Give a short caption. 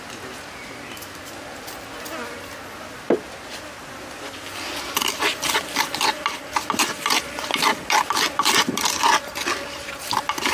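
A spoon stirring and scraping a wet chili, garlic and sauce mix in a wooden mortar.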